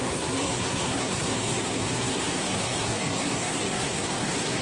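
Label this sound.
floodwater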